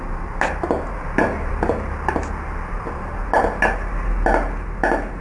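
A spoon scraping and knocking against the inside of a metal cooking pot as thick, hot chocolate pudding is emptied out of it: about ten sharp, irregular clicks spread over a few seconds.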